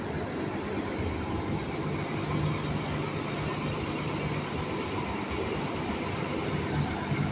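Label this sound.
vehicle engine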